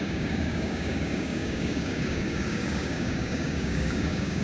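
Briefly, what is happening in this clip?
Electric blower fan of an inflatable bouncy castle running steadily, a constant low rumble that keeps the castle inflated.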